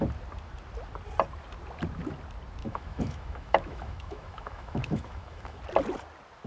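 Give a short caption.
Wooden rowing boat on the water: irregular small knocks and creaks from the hull and its gear, over a low steady rumble.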